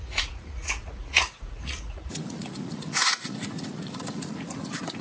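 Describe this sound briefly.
A person chewing and biting boiled pork trotter eaten by hand, with many short wet mouth clicks.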